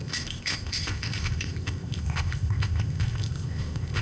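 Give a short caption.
Close-miked chewing and crunching of food, with sharp clicks of a metal spoon in a glass bowl scattered throughout, over a steady low hum.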